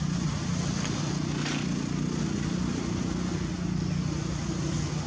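Steady low hum under outdoor background noise, with a faint short rustle about one and a half seconds in and a faint high chirp just before it.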